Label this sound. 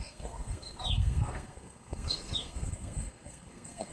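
bird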